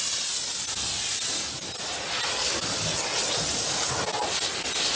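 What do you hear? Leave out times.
Compressed-air blow gun hissing in three blasts.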